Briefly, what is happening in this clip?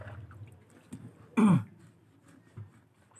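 Wet handling of raw fish: scattered small clicks and taps as the fish is pulled apart and a knife works it against a plate.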